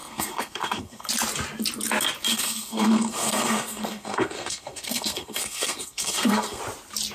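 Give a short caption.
Close-miked eating: wet chewing, lip smacks and clicks in an irregular run, with gulps of water drunk from a plastic bottle.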